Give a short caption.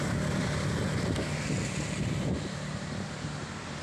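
Wind rushing over the microphone of a moving rider, mixed with road traffic noise.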